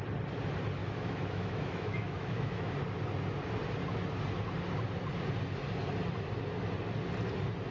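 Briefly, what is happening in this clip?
GE BB36-7 diesel-electric locomotives working a loaded train.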